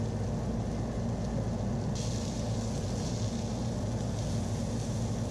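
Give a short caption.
Kitchen range-hood vent fan running with a steady low hum, over tautog fillets sizzling in butter in a hot frying pan on a high gas flame.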